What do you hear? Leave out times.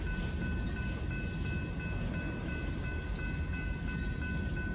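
Union Pacific coal train's gondola cars rolling steadily past a grade crossing: a continuous low rumble with irregular clacks of wheels over the rail joints. Over it the crossing bell rings steadily as a high, even ringing.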